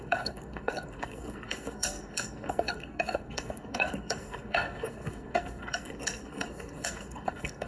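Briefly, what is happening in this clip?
A utensil clinking and scraping against a stainless steel pot while scooping up the last black-bean sauce noodles: scattered sharp clicks.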